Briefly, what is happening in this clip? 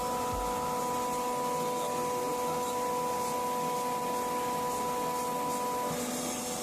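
Rotary screw air compressor running loaded: a loud, steady hum with steady whining tones.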